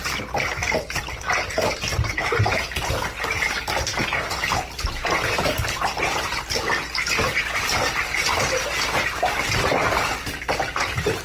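Water splashing and sloshing in a bathtub in quick, irregular splashes as a puppy is washed in it.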